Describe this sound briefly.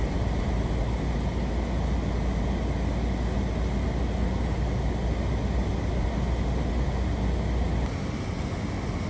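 Inside a car's cabin while driving on a snow-covered road in strong wind: a steady rumble of road and wind noise.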